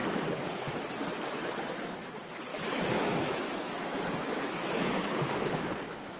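Steady rush of moving river water, swelling and easing in level every few seconds.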